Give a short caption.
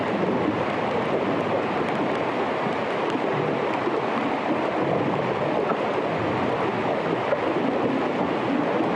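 Underwater hydrophone recording of melting glacier ice: a dense, steady, grainy noise with no pauses.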